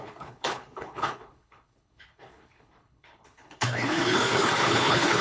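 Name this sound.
vacuum cleaner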